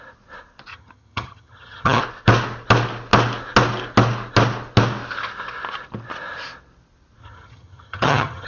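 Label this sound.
mallet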